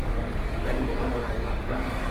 ChiayiStation, THSR - In the station lobby
In the station lobby, Binaural recordings, Zoom H4n+ Soundman OKM II